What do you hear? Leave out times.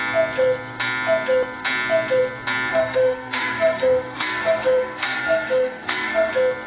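Black Forest cuckoo clock striking the hour.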